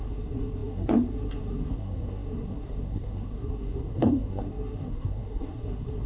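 Two light knocks on a wooden tabletop about three seconds apart as hands handle a smartphone lying on it, over a steady low hum.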